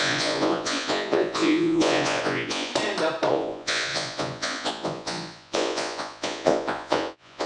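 Tap shoes' metal taps striking a wooden floor in quick rhythmic runs: the seven-beat riff walk (touch, dig, heel, dig, toe, heel, heel) danced at speed. The clicks pause briefly near the end.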